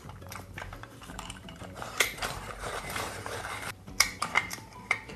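Hand-cranked rotary pencil sharpener (a Minicle) shaving a Derwent graphite pencil as the crank turns: a continuous scraping of the blade cutting wood, with scattered sharp clicks from the mechanism. The cut is smooth and unbroken, which the artist takes as the sign of very good wood quality.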